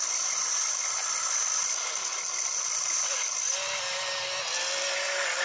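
Electric gear motors of a radio-controlled excavator whining as it scoops dirt with the bucket and lifts the boom. A steady high whine stops about three and a half seconds in, then a lower motor tone runs while the boom rises.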